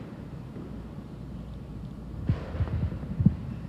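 Handling noise on a handheld microphone: a cluster of short low thumps starting about two and a half seconds in, the sharpest near the end, over a steady low hum.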